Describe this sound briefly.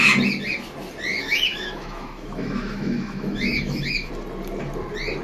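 Parrots gnawing at walnut shells, a low scraping and crunching.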